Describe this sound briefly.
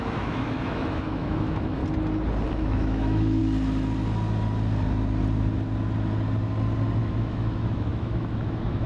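City street traffic: buses and other road vehicles passing at close range, tyres and engines.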